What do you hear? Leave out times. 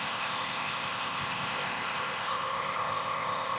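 Handheld hair dryer running steadily with a fixed whine, blowing hot air onto vinyl tint film on a car taillight to soften it.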